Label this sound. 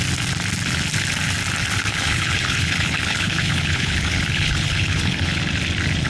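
crackling hiss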